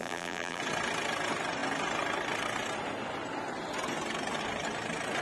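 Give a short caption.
Diesel engines of a JCB 3DX backhoe loader and an Eicher tractor running steadily while the backhoe loads earth into the tractor's trolley.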